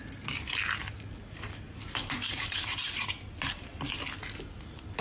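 Metal spoon stirring a thick, moist mix of ground dal and grated raw mango in a stainless steel bowl: scraping strokes in two spells, with several sharp clinks of the spoon against the bowl.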